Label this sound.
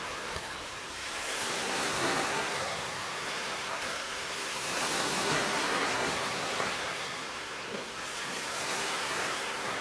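waves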